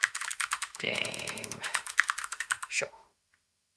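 Rapid typing on a computer keyboard: a fast run of keystrokes that stops about three seconds in.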